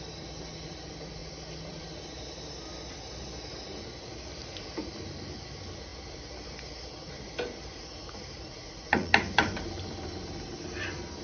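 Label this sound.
cooking pan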